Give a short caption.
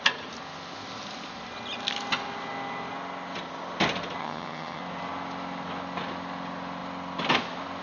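John Deere 333G compact track loader's diesel engine running steadily under load as its debris grapple drags a fallen tree trunk, with several sharp cracks and snaps in the first two-thirds.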